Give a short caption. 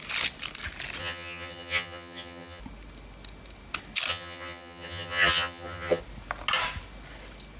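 Papery garlic skin crackling and tearing as cloves are peeled with a small paring knife, with scattered sharp clicks.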